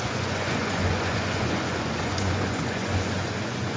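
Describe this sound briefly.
Small shrimp sizzling steadily as they fry in a nonstick pan, stirred with a spatula.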